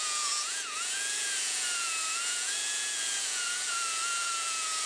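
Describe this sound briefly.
Pneumatic air tool with a cookie-type sanding wheel whining at high speed as it grinds through plastic, its pitch sagging and wavering as it is pressed into the cut.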